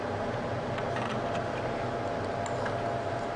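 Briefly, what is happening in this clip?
Steady room hum with a thin constant tone.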